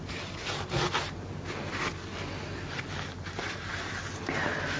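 A cloth rubbing and rustling faintly as resin drips are wiped off a wooden mould, with a few brief soft scrapes as it is handled and set down.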